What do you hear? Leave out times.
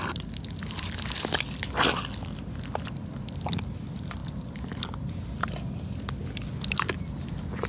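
Rubber wellington boots squelching and shifting in thick wet mud.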